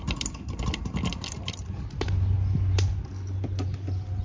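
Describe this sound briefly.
Popcorn kernels popping in a covered pan.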